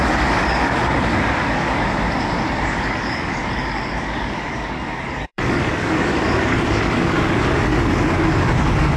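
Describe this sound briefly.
Street traffic going past, a steady rushing noise that swells and fades and stops and starts suddenly several times.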